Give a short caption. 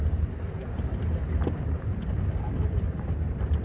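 Safari vehicle driving along a rough dirt forest track, its engine a steady low rumble with wind buffeting the microphone.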